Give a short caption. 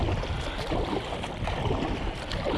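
Kayak being paddled on calm sea: a double-bladed paddle dipping and pulling through the water, with water washing along the plastic hull and wind buffeting the microphone.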